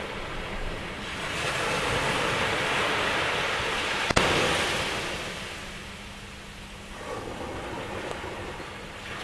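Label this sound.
rushing noise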